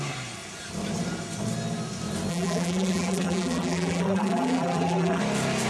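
Car engine under hard acceleration, its revs climbing, dropping back briefly about half a second in, then rising and easing again as it goes up through the gears.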